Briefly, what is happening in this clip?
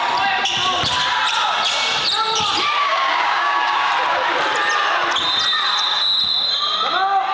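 Basketball game in a gym hall: many voices of spectators and players talking and calling out over one another, a basketball bouncing on the court, all with the hall's echo.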